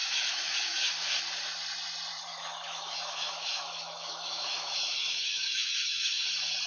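Best BST-863 hot air rework station blowing at full airflow through its handpiece: a steady rush of air over a steady low hum, as it heats a surface-mount IC on a laptop board to desolder it.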